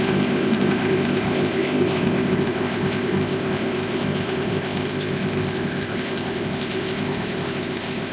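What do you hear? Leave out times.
Chicken wings frying in shallow oil in a nonstick wok, a steady sizzle, over a steady low machine hum.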